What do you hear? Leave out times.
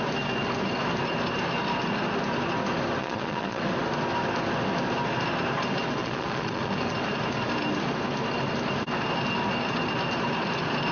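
Metal lathe running under power with its gear train engaged for thread cutting, the bit taking a light threading pass in an aluminum bar. Steady running with a high whine over a fine mechanical rattle.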